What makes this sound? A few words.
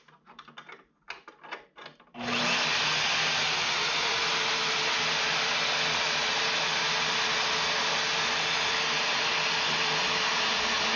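bandsaw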